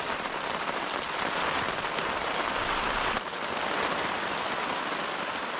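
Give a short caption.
Steady heavy rain drumming on the tent fabric, an even hiss, with a few brief knocks.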